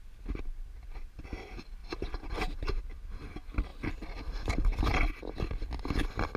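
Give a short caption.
Wind gusting over a handheld GoPro's microphone: a low rumbling buffet with irregular crackly surges.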